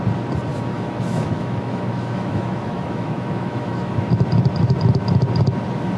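Steady low rumble of room noise with a faint constant high whine, and a run of light clicking and rustling about halfway through.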